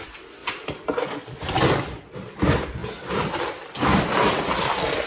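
Dry goat grain rattling and hissing into a feed bucket as it is scooped and poured, in several short pours with knocks of handling, the longest about three and a half seconds in.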